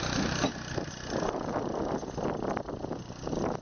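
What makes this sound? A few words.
wind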